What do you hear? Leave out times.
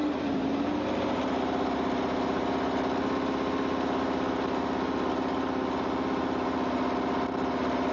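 Formula One car's engine idling steadily, one even drone.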